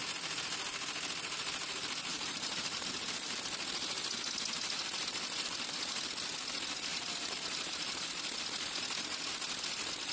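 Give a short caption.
Veteran single-cylinder motorcycle engine running on its stand with a steady mechanical clatter.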